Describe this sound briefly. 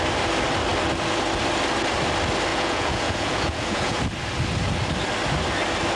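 Strong wind blowing across the camcorder microphone, over surf breaking on a rocky shore.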